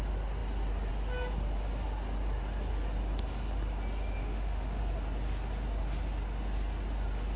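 Steady low hum and rumble of a running machine, even in level throughout, with a single sharp click about three and a half seconds in.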